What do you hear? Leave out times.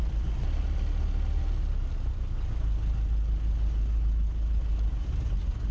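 Ford Model T's four-cylinder engine running as the car drives along, heard as a steady, heavy low rumble.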